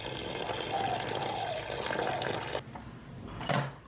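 Water poured from a kettle into a pressure cooker's inner pot over the chicken and rice, stopping about three seconds in. Then one sharp, loud click as the pressure cooker's lid is closed.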